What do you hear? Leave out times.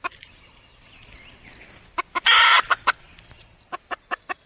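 Red junglefowl hen calling.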